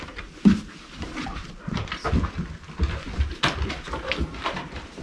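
Pit bulls making short breathy snuffling noises and small dog sounds up close, with soft thumps of paws on wooden floorboards.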